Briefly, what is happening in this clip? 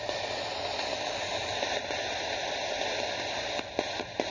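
Steady radio static from a hacked Radio Shack 12-587 radio sweeping through stations, played out through the speaker of an IDC Direct Linc FX ITC device.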